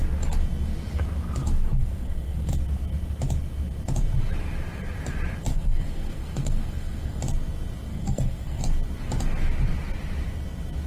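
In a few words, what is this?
computer mouse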